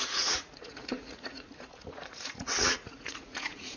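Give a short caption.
Close-miked eating sounds: a man chewing and slurping black-bean jjajang noodles, with wet mouth clicks throughout and several loud slurps.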